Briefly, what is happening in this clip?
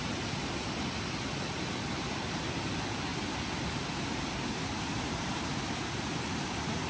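Steady, loud rushing noise, unchanging throughout.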